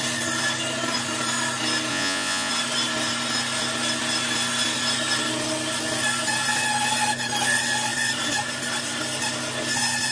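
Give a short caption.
Grizzly 14-inch bandsaw running with a steady hum while its blade cuts a curved spoon-blank outline through a wooden board.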